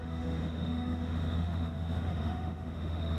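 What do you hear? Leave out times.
Self-propelled forage harvester chopping grass and blowing it into a trailer driven alongside by a tractor: a steady engine drone with a thin high whine over it.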